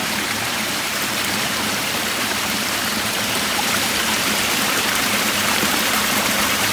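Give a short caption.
Running water splashing over rocks from a small waterfall into a stream: a steady rushing that grows slowly louder.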